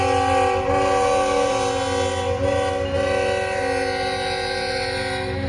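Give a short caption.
Diesel-electric freight locomotives, among them a Norfolk Southern SD70ACe, rumbling steadily as they pass.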